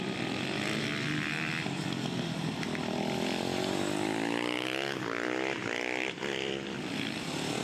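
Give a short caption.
Supermoto motorcycle engines passing on a track, several bikes overlapping, their pitch rising and falling over and over as they accelerate and back off.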